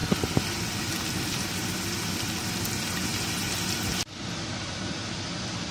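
Steady background hiss with four quick sharp knocks about a third of half a second in. The hiss breaks off for an instant about two-thirds of the way through and resumes slightly duller.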